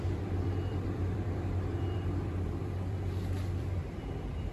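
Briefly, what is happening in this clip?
Queensland Rail SMU 200 electric multiple unit standing at the platform with its doors open, its onboard equipment humming steadily.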